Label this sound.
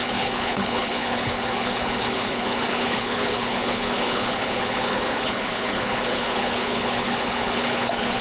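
cordless drill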